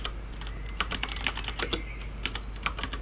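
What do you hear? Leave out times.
Steady touch-typing on a Filco Majestouch 2 mechanical keyboard with Cherry MX Brown switches, about 60 words a minute: a dense, uneven patter of keystrokes with no pauses.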